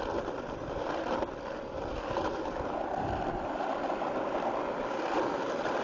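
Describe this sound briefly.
Skateboard wheels rolling over road asphalt: a loud, steady rumble that does not break.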